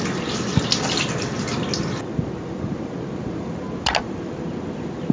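Running water splashing, cut off abruptly about two seconds in, then a sharp double click about four seconds in.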